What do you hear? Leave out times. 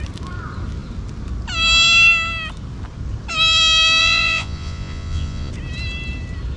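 Brown tabby-and-white cat meowing at a person.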